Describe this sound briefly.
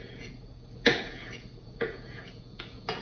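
Chef's knife cutting through stacked strips of rolled, floured noodle dough, the blade knocking down onto the countertop with each cut.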